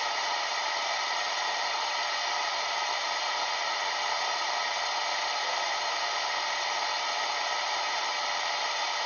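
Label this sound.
table saw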